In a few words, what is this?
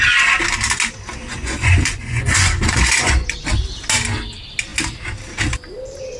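drill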